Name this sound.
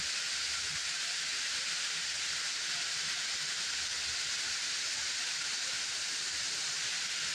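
rain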